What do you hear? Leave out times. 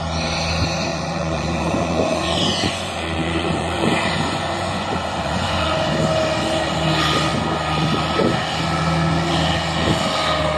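New Holland TT75 diesel tractor engine running steadily under load while it pulls a tillage implement through a dry field.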